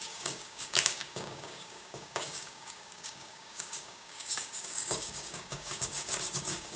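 Sheet of paper being folded and creased by hand: quiet rustling and crinkling, with a sharper crackle about a second in and a run of small crackles near the end.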